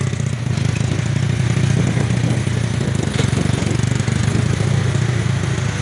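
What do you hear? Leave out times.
Vehicle engine running steadily while riding along a dirt road.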